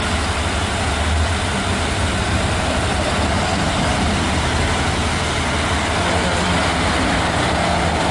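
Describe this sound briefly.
Toyota Tundra pickup idling with a steady low rumble.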